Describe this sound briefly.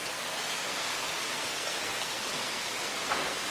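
Water pouring over a sloping weir makes a steady rushing hiss.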